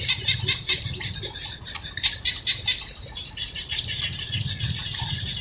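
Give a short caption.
Bittern nestlings giving a fast, faint run of short high begging chirps while the adult feeds them in the nest.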